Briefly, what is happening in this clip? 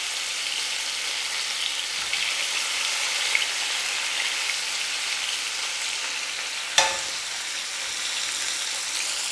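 Mackerel frying in hot coconut oil in a shallow pan, a steady sizzling hiss as the fish are turned with a spatula.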